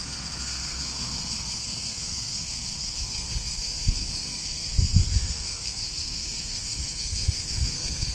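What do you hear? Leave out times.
Steady, high-pitched insect chorus with a fast, even pulsing.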